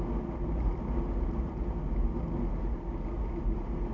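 Steady road and engine noise inside a moving car's cabin, a continuous low rumble.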